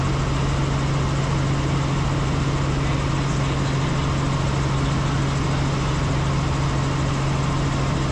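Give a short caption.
Helicopter running with a steady, loud drone: a strong low hum under a dense hiss.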